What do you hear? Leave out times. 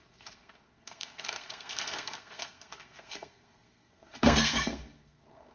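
Plastic zipper bag crinkling and rustling in short bursts as raw turkey legs are worked into it by gloved hands.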